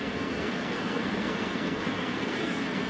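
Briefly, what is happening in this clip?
Loaded coal gondola wagons of a long freight train rolling past steadily on the track, their wheels and bodies making a continuous dense rolling noise.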